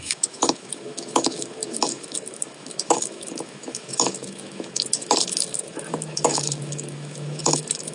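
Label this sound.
packaging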